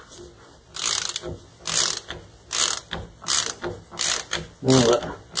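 Hand ratchet wrench and socket turning the caging bolt of a truck's spring brake chamber to uncage it, a burst of ratchet clicks on each stroke. The strokes start about a second in and repeat roughly every 0.7 seconds.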